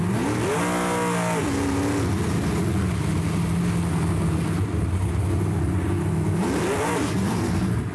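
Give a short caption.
Naturally aspirated 632 ci big-block Chevy V8 in a jet drag boat running at high revs during a pass. It is loud and steady.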